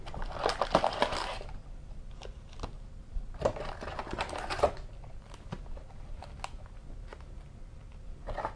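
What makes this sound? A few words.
card packs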